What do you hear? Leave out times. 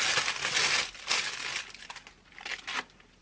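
Kitchen handling sounds: plastic crinkling and lettuce leaves rustling as they are pulled apart and dropped into a plastic bowl.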